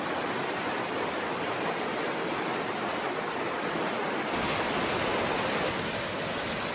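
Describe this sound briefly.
Steady rushing of a waterfall and cascading stream water.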